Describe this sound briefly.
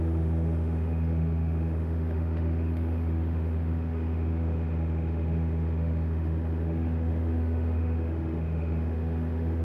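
Van's RV-4 light aircraft's piston engine and propeller droning steadily in flight, heard from inside the cockpit.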